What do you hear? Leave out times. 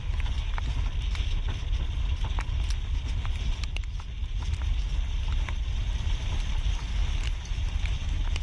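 Wind buffets the microphone of a camera riding on a racing chuckwagon. Under it runs a steady rumble from the wagon and its four-horse team on the dirt track, with many scattered sharp clicks and crackles.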